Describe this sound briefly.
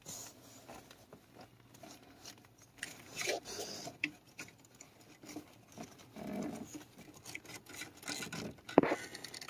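Hands working wiring harness connectors under a car's steering column: scattered light clicks and rustling of wires and plastic.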